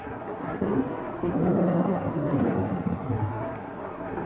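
Thunder rumbling: a low roll that swells about a second in, peaks, then eases off over a steady hiss.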